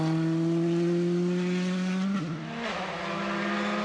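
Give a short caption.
Hyundai i20 rally car's turbocharged four-cylinder engine revving hard through the gears on a stage. The pitch climbs in each gear and drops at each quick upshift.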